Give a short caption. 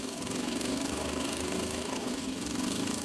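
Ryobi 18V cordless impact driver hammering steadily as it runs nuts down onto bolts through a metal backing plate.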